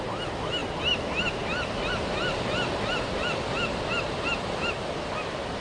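A bird calling in a run of about fifteen short, rising-and-falling notes, about three a second, fading near the end, over a steady rush of wind and surf.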